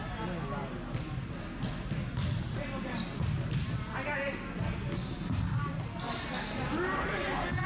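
Indoor volleyball match in a large, echoing gym: a ball struck with sharp smacks several times, over a steady din of players and spectators calling out. A cluster of high squeaks and calls comes near the end.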